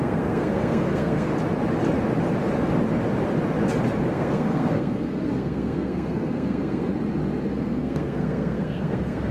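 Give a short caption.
Steady cabin roar of a Boeing P-8A Poseidon in flight: its two CFM56 turbofan engines and the rush of air, heard inside the fuselage.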